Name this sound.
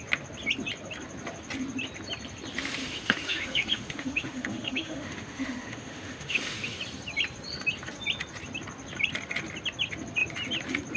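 chick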